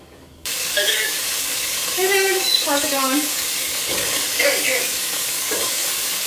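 Food sizzling and frying in olive oil in a pot, stirred with a wooden spoon. The loud frying hiss starts abruptly about half a second in, and voices talk over it.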